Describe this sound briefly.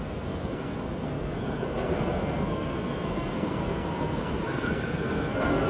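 New York City subway J train in the Bowery station: a steady rumble of wheels on rails.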